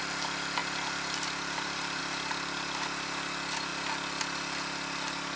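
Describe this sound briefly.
Small gasoline engine of a backpack water pump running steadily, forcing a water jet through a wand into the creek-bed gravel, with water churning and scattered sharp clicks. This is the gravel blow-out used to plant salmon eggs in the streambed.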